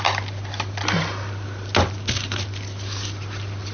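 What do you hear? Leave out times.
Sharp taps and light rustling as craft supplies are handled on a table while a wooden stir stick is fetched.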